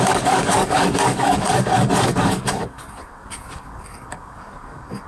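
A baby scraping its teeth back and forth on the top edge of a plastic playpen panel: a rhythmic rasping, about four strokes a second, that stops a little past two and a half seconds in. A brief scrape comes again near the end.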